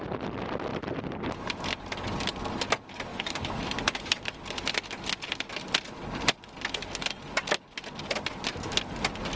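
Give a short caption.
Wind buffeting the microphone with a low rumble.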